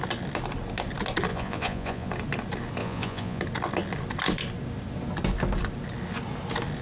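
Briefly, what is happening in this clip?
Irregular small clicks and taps of small tools and parts being handled on an opened MacBook Pro during disassembly, with a few sharper clicks standing out.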